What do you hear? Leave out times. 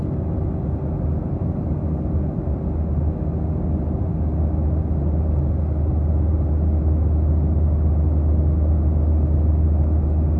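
Steady cabin noise of a Boeing 737-800 airliner in flight: the rush of airflow over the fuselage and the low hum of its CFM56 turbofan engines, with a couple of steady tones.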